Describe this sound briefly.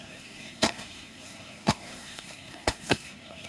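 Bare hands slapping and patting moist red clay as it is worked and packed.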